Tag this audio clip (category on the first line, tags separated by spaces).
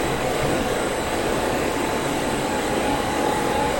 Soundscapes > Indoors
pumping engine Industry factory machinary field-recording pumps background machine station